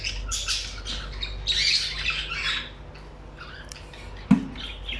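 Budgerigars chattering and squawking in short high-pitched calls, with one sharp knock about two-thirds of the way through.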